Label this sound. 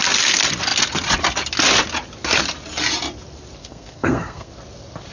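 aluminium foil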